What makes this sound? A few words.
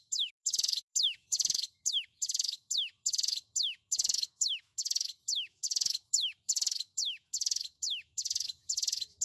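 prinia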